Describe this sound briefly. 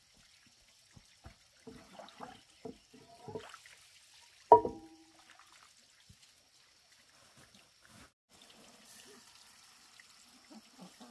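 Water handled in short splashes and trickles, with scattered knocks and clatter.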